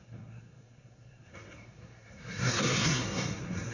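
Freight tank cars rolling slowly on the rails: a low rumble, then a loud clatter of wheels and metal about two and a half seconds in that lasts about a second, followed by a few sharp clicks.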